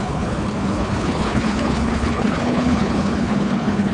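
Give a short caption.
Steady urban traffic noise with a constant low drone.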